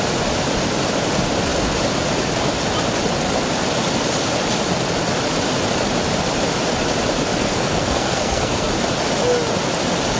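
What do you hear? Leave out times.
Shallow mountain stream rushing steadily over rock in a small cascade.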